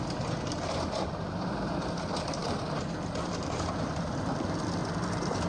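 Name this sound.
garbage truck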